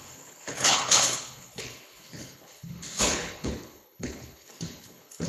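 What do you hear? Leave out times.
Footsteps on a hard floor inside a building.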